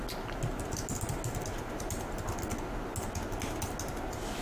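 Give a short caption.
Computer keyboard typing: faint, irregular key clicks as a line of code is typed.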